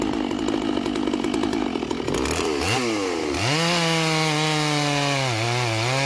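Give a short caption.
Large two-stroke chainsaw cutting through logs. The engine labours at steady, held-down revs in the cut.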